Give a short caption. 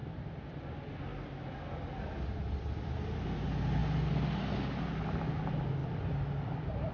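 City street traffic noise, a steady low rumble.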